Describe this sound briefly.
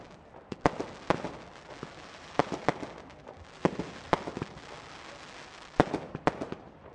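Professional aerial fireworks shells bursting.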